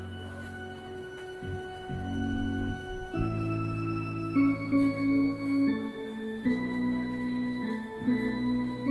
Qingshui District, Taichung - funeral ceremony
Traditional funeral ceremony in Taiwan, Zoom H4n + Soundman OKM II